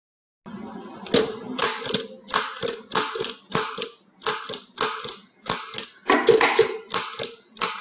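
Typewriter keys striking the paper one letter at a time, sharp irregular clacks about two a second, some in quick pairs, over a faint steady hum. The typing starts about a second in.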